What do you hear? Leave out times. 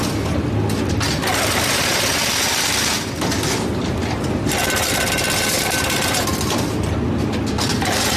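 Fully automatic single-wire chain link fence machine running and weaving diamond mesh.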